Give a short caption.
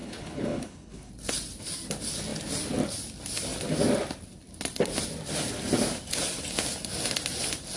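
Dry leaves rustling and crunching as a broom sweeps them over stony ground, in irregular strokes with scattered sharp crackles.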